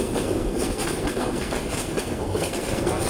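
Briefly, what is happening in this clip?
Train running along the track, heard from inside a passenger carriage: a steady rumble with wheel clatter.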